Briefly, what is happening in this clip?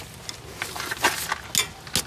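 Sharp metal clicks and clanks of a long wrench being fitted and worked on a rusted bolt of a clutch slave cylinder.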